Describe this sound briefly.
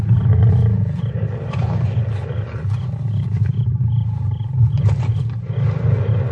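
Lions growling at a kill.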